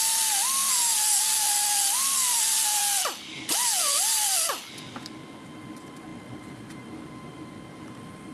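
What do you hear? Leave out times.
Rotary power tool spinning a foam-backed sanding disc against the finned cast-aluminium cylinder of an air compressor. Its motor whine sags in pitch and recovers as the part is pressed on and eased off.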